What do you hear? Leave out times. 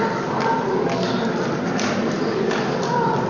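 A man speaking quietly in a large hall, with scattered light clicks and taps.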